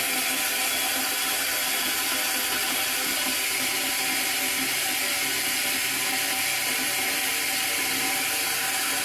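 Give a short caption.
Repaired stainless-steel electric kettle heating water at full power, a steady hiss from the water nearing the boil.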